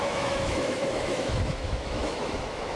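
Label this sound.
freight train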